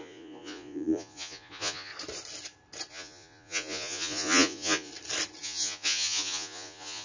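Crumpled aluminium foil crinkling and paper rustling as they are handled, in short, irregular bursts that are loudest in the second half.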